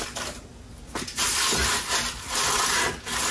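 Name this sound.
cardboard box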